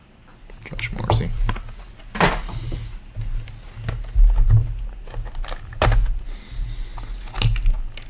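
Plastic wrapping crinkling and tearing as a sealed trading-card box is unwrapped by hand, with irregular clicks and taps of the cardboard being handled. It starts about a second in.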